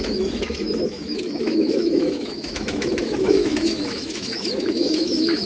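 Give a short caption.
Many domestic pigeons cooing together, a continuous, overlapping low murmur.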